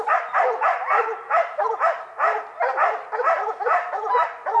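Dogs barking repeatedly, about three barks a second, at a mountain lion treed in a pine.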